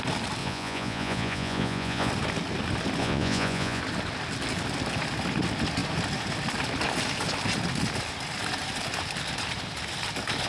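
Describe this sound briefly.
Mountain bike running fast downhill over a wet, rough grass and mud track: wind buffeting the microphone over tyre rumble, with frequent knocks and rattles from the bike over bumps.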